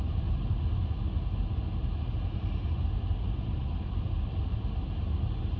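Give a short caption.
Steady low rumble of city street traffic.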